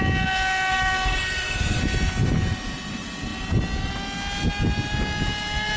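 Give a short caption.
RC model airplane's motor giving a steady, high whine as it flies past, its pitch drifting slowly. Gusts of wind buffet the microphone.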